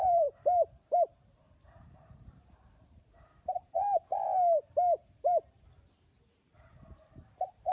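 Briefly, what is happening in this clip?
Spotted dove cooing.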